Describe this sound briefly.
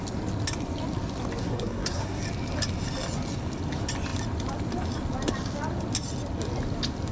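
Eggs sizzling on a flat-top griddle.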